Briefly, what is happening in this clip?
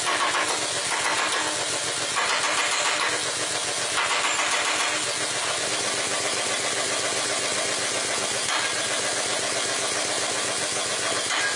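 Forging machinery running with a steady mechanical drone and hum.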